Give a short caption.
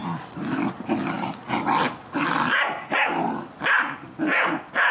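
Two puppies, an Irish Wolfhound and a black Labrador, play-fighting with short sharp barks.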